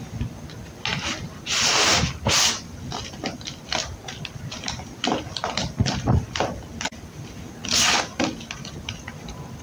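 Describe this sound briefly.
Handfuls of sandy baking soda crumbles being crushed and sifted between the fingers: soft crunching and powdery hissing in irregular bursts, with small sharp clicks as lumps break.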